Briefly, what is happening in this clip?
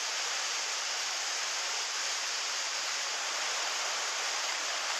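Steady rush of water in a rocky mountain stream.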